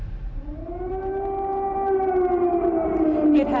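Air-raid siren winding up from about half a second in, then holding a steady wail that sags slightly in pitch near the end, when a newscaster's voice comes in.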